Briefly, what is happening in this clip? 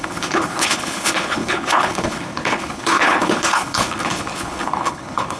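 Paper and cardstock handled by hands: scattered rustles, light taps and slides as the album's pages are pressed down and leafed through.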